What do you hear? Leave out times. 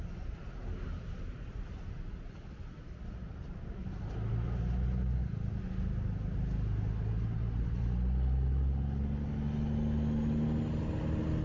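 Road traffic on a bridge.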